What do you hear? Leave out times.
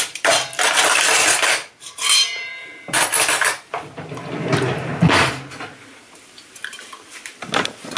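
Metal cutlery clattering and clinking in irregular bursts as it is handled in a stainless steel cutlery tray and utensil holder, some pieces ringing briefly.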